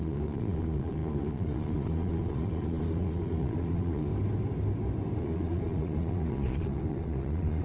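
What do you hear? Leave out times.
Turboprop airliner's engines and propellers droning steadily, heard inside the cabin, as the plane rolls along the runway on its main wheels.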